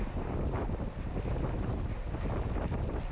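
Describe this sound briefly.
Steady wind buffeting the microphone of a camera on a track bicycle riding round a velodrome in a group.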